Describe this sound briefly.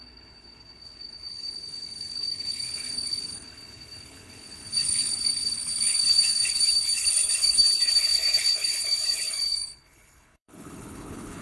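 PKP Intercity passenger coaches rolling slowly along the platform with a steady high-pitched squeal from the running gear as the train brakes.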